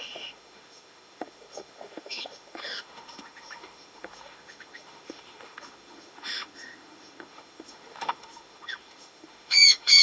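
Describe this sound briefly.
Pineapple conures (a green-cheeked conure colour form) calling while mating: faint, scattered chirps and squeaks.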